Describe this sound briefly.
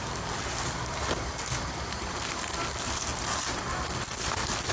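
Sheets of paper rustling and crinkling as a stack of papers is handled.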